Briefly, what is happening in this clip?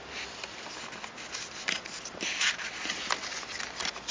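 Paper envelope being opened and a photo pulled out and handled: irregular rustling, scraping and small clicks of paper.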